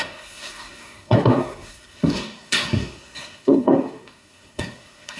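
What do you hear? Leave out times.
Dry-fitting a white oak mortise-and-tenon leg frame by hand.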